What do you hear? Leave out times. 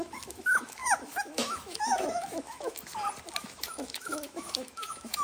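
A litter of 18-day-old Dalmatian puppies squeaking and whimpering.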